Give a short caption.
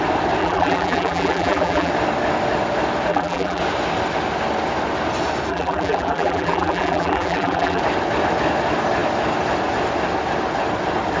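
Diesel engine of CP 1510, an Alco RSC-2 rebuilt with a 12-cylinder Alco 12-251 engine, running hard as the locomotive pulls away with a passenger train.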